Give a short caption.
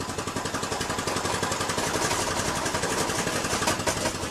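Small two-stroke weed-eater engine converted to a single-acting steam engine, running on steam from a pressure-canner boiler: a fast, even chuffing of exhaust pulses.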